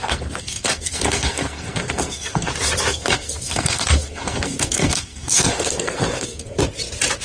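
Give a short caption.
Blocks of dyed gym chalk crushed and crumbled between bare hands: irregular dry crunches and sharp snaps as the chalk breaks into chunks and powder.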